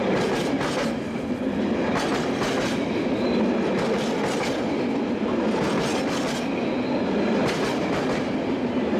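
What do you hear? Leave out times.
Long freight train of empty flat wagons rolling past at close range: a steady rumble and rattle, with wheelsets clacking over the rail joints in a regular, repeating rhythm.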